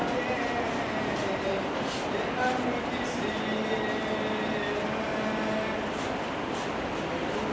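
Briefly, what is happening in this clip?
A schoolboy's voice chanting a naat unaccompanied.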